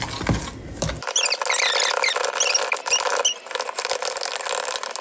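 Fork stirring pancake batter in a plastic container, scraping against the plastic with clicks and a run of short, high squeaks in the middle.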